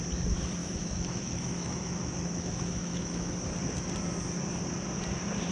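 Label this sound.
motor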